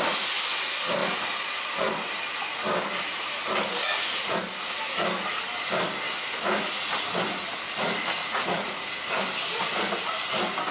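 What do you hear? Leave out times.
Two Southern Railway steam locomotives, U class No. 1638 and S15 class No. 847, double-heading a train away from a standstill.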